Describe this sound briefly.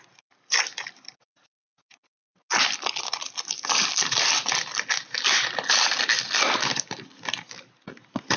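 Foil trading-card pack wrappers crinkling and tearing as the packs are opened by hand, in two long crackling stretches with scattered clicks and taps between.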